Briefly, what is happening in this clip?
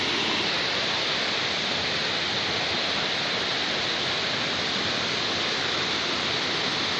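Steady rushing of a rocky jungle stream, water pouring over stone into a rock pool.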